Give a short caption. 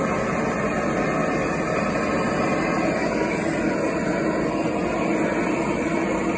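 Hand-held gas torch burning with a steady, even rushing noise as it heats metal for a hot patina.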